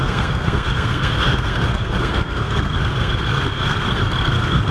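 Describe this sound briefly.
Loud, steady rush of freefall wind buffeting a camera's microphone during a skydive.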